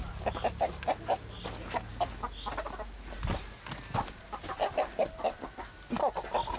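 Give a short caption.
Domestic chickens clucking in quick runs of short clucks, with a few pauses between the runs.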